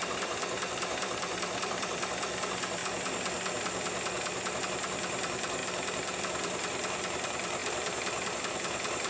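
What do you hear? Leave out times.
HIGHTEX 7273 CNC automatic industrial sewing machine stitching a sling strap: a rapid, even rhythm of needle strokes with a steady high whine over it.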